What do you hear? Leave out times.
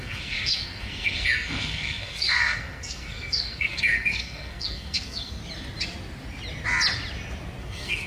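Several birds calling outdoors.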